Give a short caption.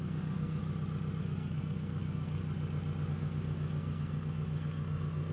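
Toyota 2AZ-FE 2.4-litre 16-valve inline-four engine idling steadily, at an even pitch and level.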